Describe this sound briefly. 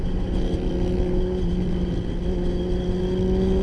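Kawasaki Z900 inline-four with a full aftermarket exhaust, cruising on the highway with wind buffeting the microphone.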